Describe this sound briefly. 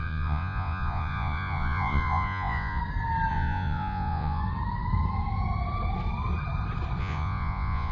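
Sirens of several fire engines wailing at once, their slow rising and falling tones overlapping.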